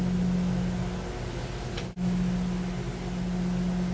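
Steady low electrical hum with a faint hiss, a background room tone that cuts out for an instant about two seconds in.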